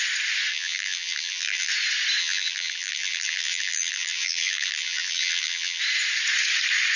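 Small ground-feeding songbirds foraging on seed-strewn ground: scattered faint ticks and scratches from pecking and hopping, over a steady high hiss, with a couple of brief high notes around the middle. The recording has no low end because everything below about 1.8 kHz is filtered out.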